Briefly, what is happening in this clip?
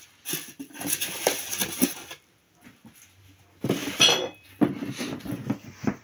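Bubble wrap and plastic packaging crinkling and crackling in bursts as china tea-set pieces are unwrapped from a foam-lined gift box, with occasional clinks and knocks of the china being handled and set down.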